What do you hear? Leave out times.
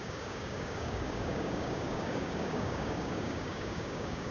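Thunderstorm ambience.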